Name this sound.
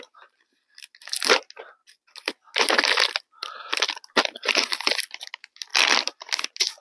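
plastic wrapping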